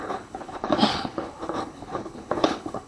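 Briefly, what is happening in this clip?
Plastic zip tie being threaded through a quadcopter frame and worked by hand: irregular scratching and light clicks.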